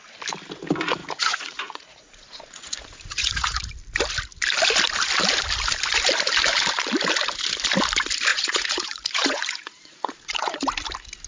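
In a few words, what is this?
water splashing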